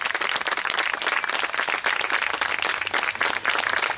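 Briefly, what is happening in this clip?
Audience clapping steadily.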